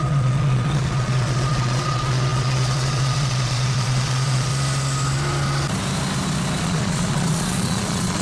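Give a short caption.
Construction machinery running: a steady, engine-like hum that changes abruptly several times as the footage cuts from one machine to another.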